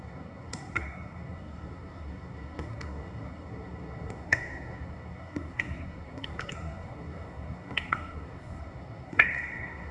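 Steady low room hum with about a dozen irregular sharp clicks and taps, several of them with a brief high squeak, most closely spaced near the middle and the end.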